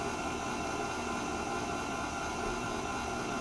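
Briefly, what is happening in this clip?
Electric stand mixer running steadily as it mixes cookie dough, a constant motor whir with several steady tones.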